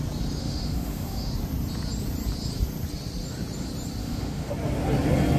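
Outdoor ambience on a phone microphone: a steady low rumble with faint, short high chirps repeating every half second or so. About four and a half seconds in, the chatter of a crowd swells up.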